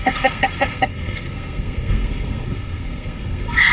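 A person's voice in a quick run of short, clipped syllables for about a second, then a low steady rumble inside a car. A voice starts again right at the end.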